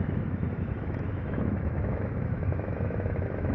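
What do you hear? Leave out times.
Motorcycle engines running on a mass ride, a steady low engine and road noise with revs rising and falling now and then.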